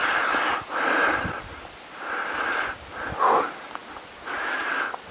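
A man breathing heavily close to the microphone, about five hissing breaths in quick succession, the loudest one about three and a half seconds in.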